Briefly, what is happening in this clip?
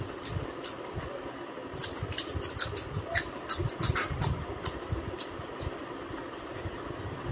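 Close-up eating sounds of a person chewing chicken curry.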